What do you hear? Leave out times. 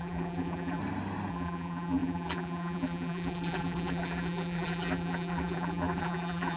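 Komatsu crawler excavator's diesel engine running under load while its bucket dumps gravel and stones into a dump truck's steel bed, the rocks clattering and thudding down in several separate loads.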